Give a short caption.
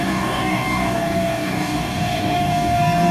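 The motor drive of a powered vehicle lifting piston running as the leg extends under a van, making a steady hum and whine that slowly falls in pitch.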